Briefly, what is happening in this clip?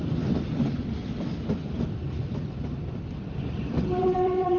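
Narrow-gauge 2 ft 6 in train running, with a steady drone and the clatter of the wheels on the rails.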